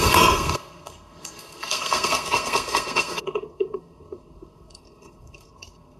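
Small plastic toiletry containers being handled close up: a few knocks at the start, a second and a half of rustling about two seconds in, a few light clicks, then near quiet.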